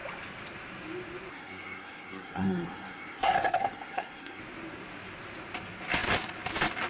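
Metal spoons clinking against each other in a plastic washbasin: a sharp ringing clink about three seconds in, then a longer clatter about two seconds later.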